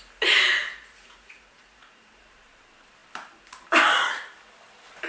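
A short breathy burst near the start, then a few small clicks and a louder crunch about four seconds in as a piece of crunchy coconut chocolate is bitten into.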